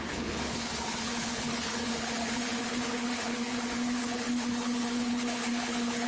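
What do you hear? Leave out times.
Enterprise passenger train, a 201 class diesel locomotive and its coaches, running past the platform: a loud steady drone with the rumble of wheels on the rails.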